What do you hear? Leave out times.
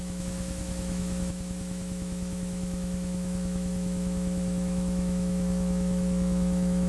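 Steady electrical mains hum: one strong low tone with a ladder of overtones above it, holding an even pitch and slowly growing louder.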